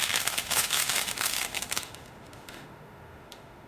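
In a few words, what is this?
foil packet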